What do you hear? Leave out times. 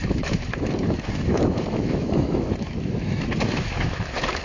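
Downhill mountain bike running fast over a dirt and gravel trail: tyres scrabbling on loose ground and the bike rattling and knocking over bumps continuously, with wind rumbling on the microphone.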